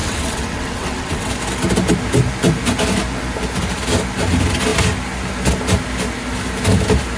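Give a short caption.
Light wooden knocks, taps and scrapes of a wooden caul block being set down and shifted on a guitar top over freshly glued braces, coming in small clusters over a steady faint hum.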